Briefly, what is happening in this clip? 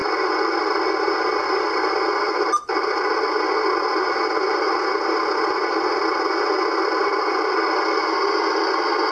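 Uniden Bearcat 980SSB CB radio giving out steady static hiss from its speaker, with no station heard.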